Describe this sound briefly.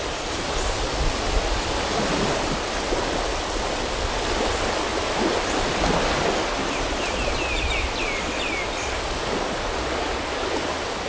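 Sea waves washing onto a tropical beach.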